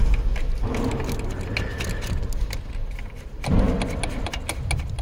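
Ratchet wrench with a 13 mm socket clicking in quick runs as it works the nut holding the power cable on a starter motor's solenoid terminal loose, with a dull bump about four seconds in.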